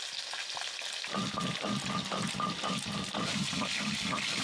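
Curved knife cutting raw bottle gourd into chunks: a quick run of crisp, crackly cuts through the firm flesh, starting about a second in.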